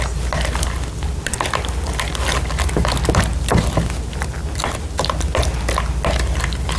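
A utensil stirring glue-and-borax slime in a glass bowl: faint, irregular clicks and squishes as it works through the mixture, over a low steady hum.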